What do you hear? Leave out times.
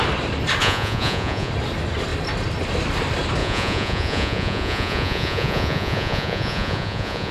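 Freight train cars rolling past on the rails with a steady rumble of wheels on track.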